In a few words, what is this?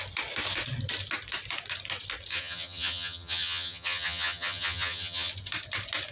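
soldering iron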